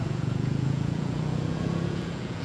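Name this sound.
vehicle engine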